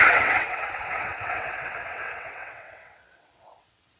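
A long ujjayi out-breath through the nose with the throat slightly constricted, making a little gravelly noise. It starts at its loudest and fades away over about three seconds.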